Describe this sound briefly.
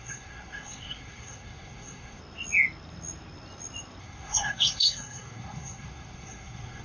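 Bengal bush lark calling.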